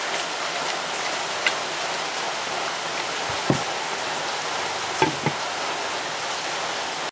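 Steady monsoon rain falling, with a few drips, and a few low knocks as a clay pot is set down on a wooden table. The sound cuts off suddenly about three-quarters of the way through.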